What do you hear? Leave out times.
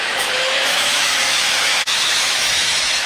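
Angle grinder with a cutoff wheel cutting through steel expanded-metal mesh: a steady hiss of cutting over the motor's whine, which sags in pitch as the wheel bites.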